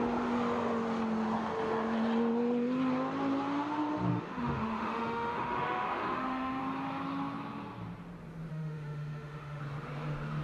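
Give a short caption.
Cars driven hard past the trackside one after another, their engines revving up through the gears, the pitch climbing and breaking at each gear change and pass.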